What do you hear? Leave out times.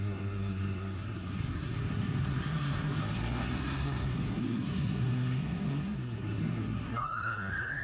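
Police motorcycle engines running as they ride past.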